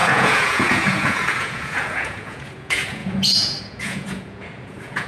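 Handling noise from PVC door frame profiles: a noisy scrape over the first two seconds, then light knocks and a short high scrape about three and a half seconds in.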